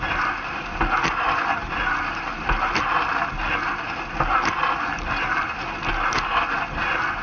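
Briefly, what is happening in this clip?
Dishwasher wash cycle heard from inside the tub: jets of water from the spray arm hitting the dishes and the camera, a dense hiss with many sharp ticks.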